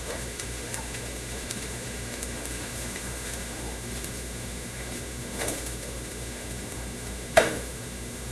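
Fried rice still sizzling faintly in a hot skillet as it is spooned into a serving bowl, with the serving spoon clinking against the pan twice, the second time louder, about three-quarters of the way in.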